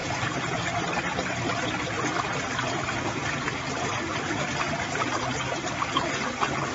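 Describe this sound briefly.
Shallow stream running and trickling steadily over its muddy bed.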